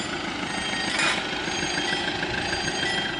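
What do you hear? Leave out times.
Level crossing warning bells ringing as the barriers come down.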